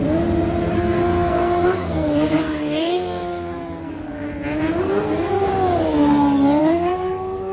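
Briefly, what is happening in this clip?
Motorcycle engine revving hard on a drift run.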